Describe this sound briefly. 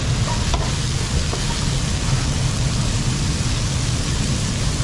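Food frying and sizzling steadily in a hot pan, with scattered light clicks of a utensil stirring it.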